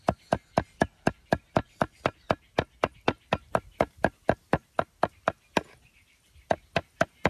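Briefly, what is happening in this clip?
Cleaver chopping a prahok mix of fish paste, peanuts and herbs on a thick wooden chopping board.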